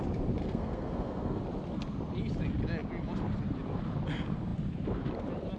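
Steady rush of wind buffeting the microphone of a moving kite buggy riding fast across sand.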